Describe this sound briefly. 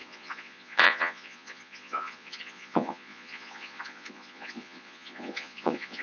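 Pestle grinding coriander seeds in a mortar: irregular clicking and scraping strokes, over a steady sizzle of potatoes frying in pans.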